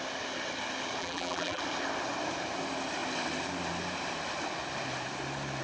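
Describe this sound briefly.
Off-road 4x4 engines running while a vehicle drives through a river, pushing a wave of water, over a steady rush of flowing water. The engine note shifts up and down as it drives.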